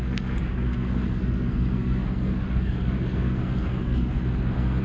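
A steady low mechanical hum made of several unchanging tones, under a constant hiss.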